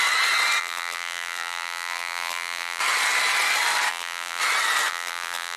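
Audience applauding and cheering, with many high-pitched voices screaming over the clapping.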